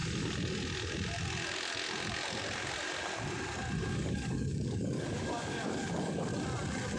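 Wind buffeting the microphone with a small motorcycle engine running underneath while riding, a steady rough rumble that goes on without a break.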